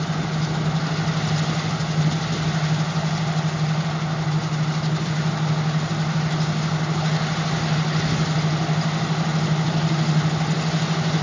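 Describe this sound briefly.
Claas Lexion 460 combine harvester working in wheat, its engine and threshing gear running at a constant steady drone. It grows gradually louder as the machine comes closer.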